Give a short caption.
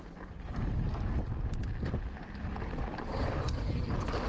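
Mountain bike riding downhill on a dirt and gravel trail: tyres crunch over loose stones with scattered clicks and rattles.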